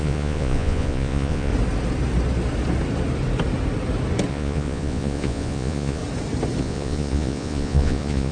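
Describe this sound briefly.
Car wash running: water spraying and drumming over a steady low rumble.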